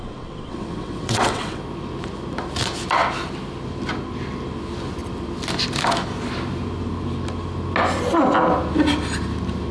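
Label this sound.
vegetable peeler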